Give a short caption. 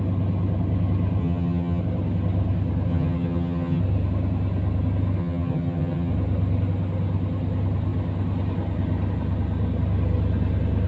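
Engines of passing river boats running steadily, a low, unchanging drone.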